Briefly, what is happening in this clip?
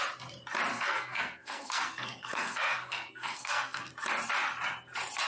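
Wooden fly-shuttle handloom weaving at a steady pace.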